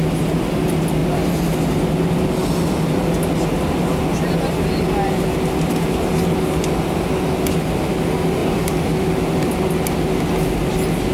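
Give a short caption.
Airbus A319 jet engines at low taxi thrust heard from inside the cabin: a steady drone with a constant low hum over rumble.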